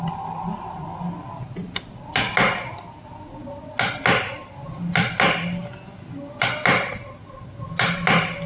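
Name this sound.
click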